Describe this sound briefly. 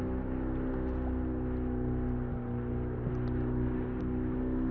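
Small boat's outboard motor running steadily at speed.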